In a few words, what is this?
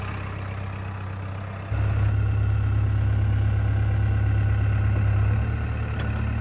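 backhoe engine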